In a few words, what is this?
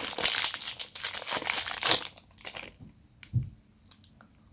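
plastic wrapper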